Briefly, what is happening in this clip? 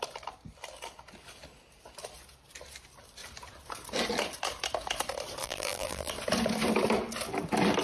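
Weimaraner puppies playing.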